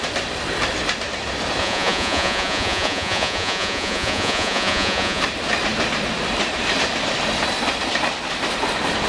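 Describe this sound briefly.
Freight train cars rolling past at steady speed, their wheels clicking repeatedly over the rail joints.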